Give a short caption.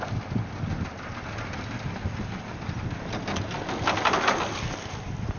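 Footsteps of a person walking at a steady pace on a paved path, with bicycles passing close by.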